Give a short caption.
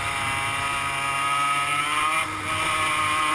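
100cc two-stroke kart engine running at racing revs, heard close up from on board the kart.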